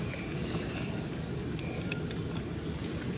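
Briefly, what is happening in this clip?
Outdoor birdsong: birds chirping in short, repeated high notes.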